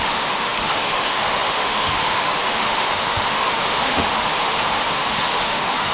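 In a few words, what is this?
stream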